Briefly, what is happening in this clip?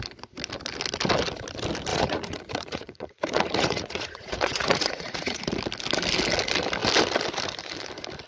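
A plastic bag crinkling and rustling right over a phone's microphone as the bagged phone is handled and carried, a loud, dense crackling that comes in waves with short lulls.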